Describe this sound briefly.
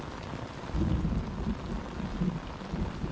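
Heavy tropical rain pouring steadily on a village house and its surroundings.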